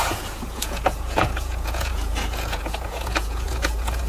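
Screwdriver working the screws out of a water distiller's plastic top cover, with a brief scrape at the start and scattered small clicks and taps of metal on plastic, the sharpest about one and a half seconds in, over a low steady hum.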